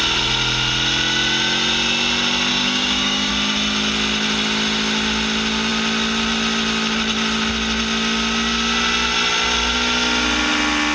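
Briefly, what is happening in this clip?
Aprilia Tuono V4 R's V4 engine running through a full titanium Akrapovic Evo exhaust with a carbon fibre silencer, heard from beside the silencer while riding.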